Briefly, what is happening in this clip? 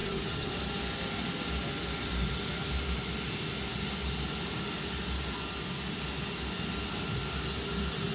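Spindle of a Guangxu H1 2500CC CNC router running at a steady whine while its router bit cuts sheet material along the edges of printed figures, with a hiss of cutting under the tone.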